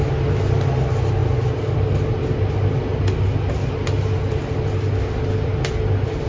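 A shaving brush faintly swishing lather onto the face over a steady low background hum, with a few faint clicks in the second half.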